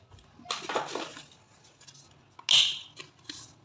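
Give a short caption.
A metal spoon clicking and knocking against a plastic mixing bowl while soy sauce is spooned over chicken: a few sharp clicks with some scraping between them.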